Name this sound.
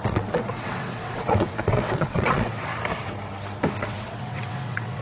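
cardboard box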